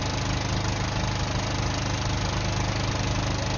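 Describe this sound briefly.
Van-mounted drain jetter's engine running steadily, driving the high-pressure pump while the jetting hose is fed into a blocked drain.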